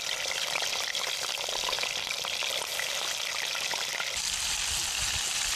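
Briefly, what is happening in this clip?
Pieces of mutton liver sizzling in a hot aluminium pot over a wood fire.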